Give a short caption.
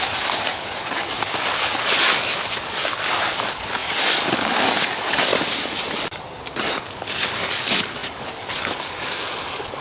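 Plastic bag crinkling and rustling as it is handled close to the microphone, in uneven loud spells with short pauses.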